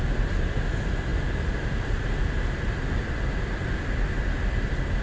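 Steady low rumble of queued coach buses' diesel engines idling, with a faint steady high whine over it.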